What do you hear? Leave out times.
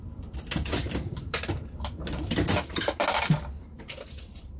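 Brass cartridge cases clinking together.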